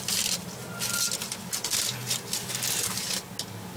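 Scattered light scratching and rustling of newspaper under a savannah monitor's claws and body as it moves about, with a sharper click about two seconds in.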